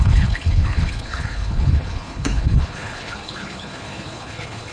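Water streaming and dripping back into a steel pot as handfuls of boiled spinach are lifted out to drain, with a sharp click about two and a half seconds in. The splashing stops at about three seconds.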